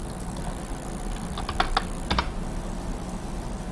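A few quick computer keyboard keystrokes clustered around the middle, over a low steady hum.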